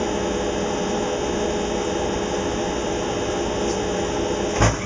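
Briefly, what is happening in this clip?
Delta table saw switched on.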